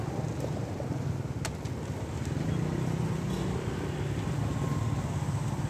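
Motorbike engine running close by over steady street traffic rumble, louder in the second half, with one sharp click about one and a half seconds in.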